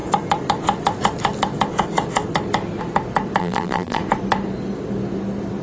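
A kitchen knife chopping turmeric root finely on a wooden chopping board, with the tip of the blade. Quick, even knocks, about four to five a second, stop a little over halfway through.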